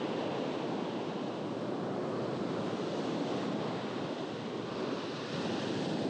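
Ocean surf washing up a sandy beach, a steady rush of water with wind on the microphone. A wave's wash swells into a brighter hiss near the end.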